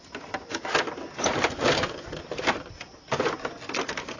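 Irregular clicks, knocks and rattles of parts being handled at a motorbike's front end during a repair, with no engine running.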